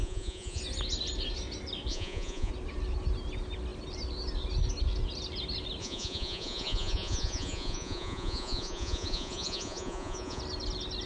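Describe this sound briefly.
Dawn chorus: many songbirds singing at once in overlapping chirps and trills, over a faint steady hum.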